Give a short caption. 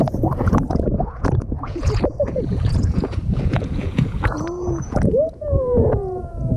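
Water splashing and churning as a dolphin swims past at the surface beside a waterproof camera held at the waterline, the sound going muffled as the camera dips under.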